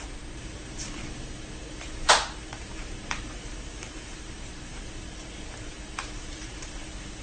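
Hockey trading cards being thumbed through by hand: faint scattered ticks of cards sliding past one another, with one louder brief swish about two seconds in, over a low steady hum.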